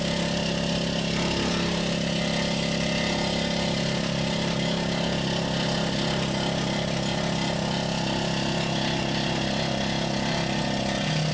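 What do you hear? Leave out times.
Needle gun (needle scaler) hammering steadily against rusty steel angle iron, chipping off old paint and rust. It makes a loud, continuous, rapid buzzing clatter.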